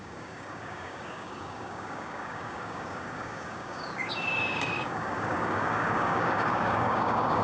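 A vehicle approaching and passing on the road, its noise building steadily to a peak near the end and then starting to fade. Short high bird calls sound over it a few times, including a quick trill near the end.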